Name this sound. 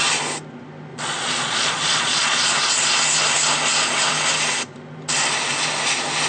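airbrush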